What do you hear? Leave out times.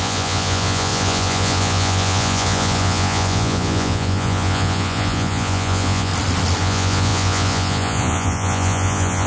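Tractor diesel engine running steadily under load, driving a rear-mounted trencher as it digs a trench, with a strong low steady hum.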